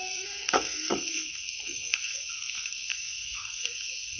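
Shredded potatoes frying in oil in a karahi: a steady sizzle as they brown, with a few light scrapes and taps of a spatula against the pan in the first second or so.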